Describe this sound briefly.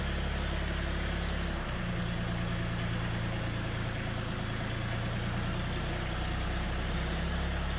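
Branson 2515h compact tractor's diesel engine running steadily, its engine note shifting up and down a few times as it works.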